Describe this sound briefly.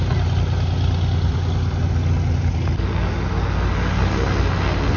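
Piston engine and propeller of a single-engine light aircraft taxiing at low power: a steady, loud, low drone.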